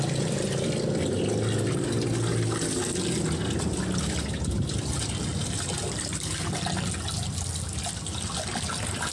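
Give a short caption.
Water gushing from a pipe into a fish pond, splashing steadily onto the surface.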